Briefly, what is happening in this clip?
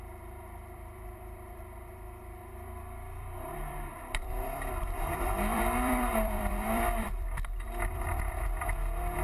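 Renault Clio Williams' 2.0-litre 16-valve four-cylinder engine heard from inside the cabin.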